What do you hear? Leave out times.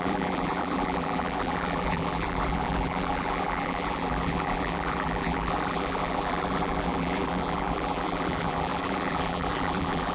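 Container freight train hauled by an EH500 electric locomotive passing through a station without stopping.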